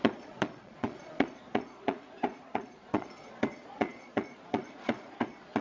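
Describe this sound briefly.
Knife chopping live long-arm octopus on a cutting board.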